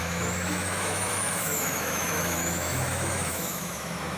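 Heavy diesel tow truck driving past: a steady low engine drone under loud road and running noise, with a thin high whistle that rises and falls.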